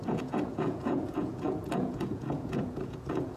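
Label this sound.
bottle cap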